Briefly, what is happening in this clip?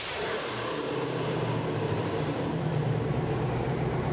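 Nelson Racing Engines twin-turbo 427 cubic-inch LS V8 running hard at high revs.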